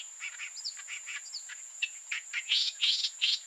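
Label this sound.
bird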